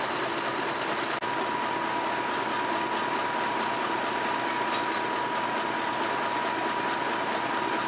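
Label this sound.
diesel locomotive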